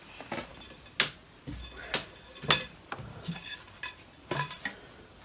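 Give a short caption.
Scattered clicks, knocks and light clinks as a gun-cleaning cable is threaded and pulled through the steel barrels of a Beretta 686 Silver Pigeon over-under shotgun and the barrels are handled on a table.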